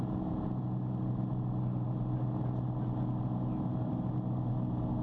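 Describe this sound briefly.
Aircraft engine drone heard from inside the cockpit during a landing approach.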